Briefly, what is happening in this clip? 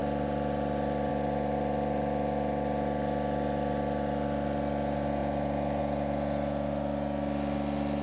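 Yanmar 3TNE82A three-cylinder diesel engine of a John Deere 3215B fairway mower running steadily.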